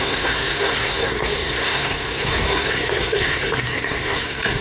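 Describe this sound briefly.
Mutton frying in an aluminium pot: a steady sizzle with scattered sharp knocks and scrapes of a spoon stirring against the pot. The sizzle jumps abruptly in level several times.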